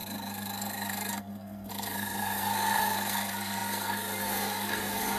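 Wood lathe running with a steady hum while a hand-held turning tool cuts into the spinning wooden blank, hollowing out its inside. The cutting noise stops briefly about a second in, then starts again.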